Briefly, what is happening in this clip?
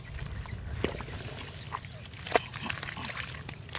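Irregular wet squelches, slaps and clicks of hands digging through soft mud, over a steady low rumble.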